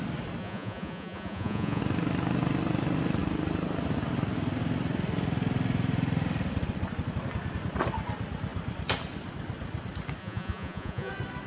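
A low engine rumble, as of a passing motor vehicle, swelling about two seconds in and fading after about seven seconds, with a sharp click about nine seconds in.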